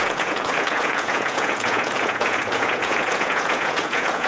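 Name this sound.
audience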